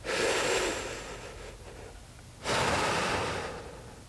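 A man taking two long, audible breaths, the second starting near the three-second mark, while holding a core and hip-flexor exercise.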